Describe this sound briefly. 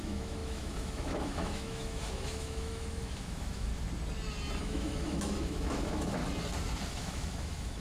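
Volvo excavator's diesel engine running steadily under load while its bucket rips into a brick tenement wall, with masonry and rubble crashing down several times.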